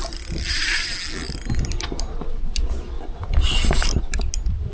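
Spinning reel being cranked under load while reeling in a hooked northern pike: a steady run of small gear clicks and ticks.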